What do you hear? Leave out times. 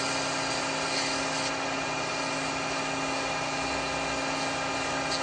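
Wood lathe running at a steady hum, with several short spells of hiss as a turning tool takes light passes across the spinning wooden bowl to smooth off a small knot.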